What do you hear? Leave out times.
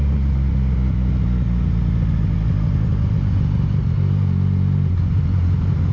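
Yamaha MT-09's three-cylinder engine through an Akrapovic aftermarket exhaust, accelerating.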